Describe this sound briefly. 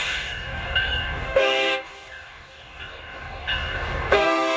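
Diesel freight train rumbling past, led by BNSF and CN locomotives.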